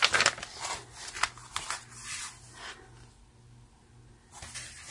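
The protective paper cover being peeled back from a sticky diamond-painting canvas and smoothed by hand: a run of short crackling paper rustles and rubs. They pause about three seconds in and pick up again near the end. The cover clings to the canvas's strong adhesive.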